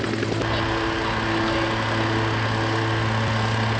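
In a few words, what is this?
helicopter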